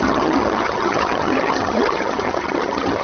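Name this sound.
river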